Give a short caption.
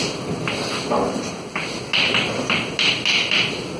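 Chalk striking and scraping on a chalkboard while words are written by hand, in a series of short, irregular strokes and taps.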